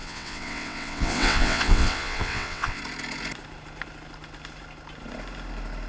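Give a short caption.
Husaberg TE 300 two-stroke enduro bike's engine revving up and down under load as it is ridden over rough ground, with knocks and wind on the helmet microphone.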